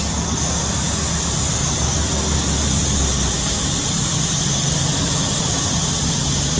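Steady outdoor background noise: a constant high hiss over a low rumble, with no distinct events.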